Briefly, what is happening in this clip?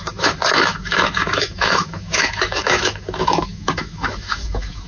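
Packaging being handled.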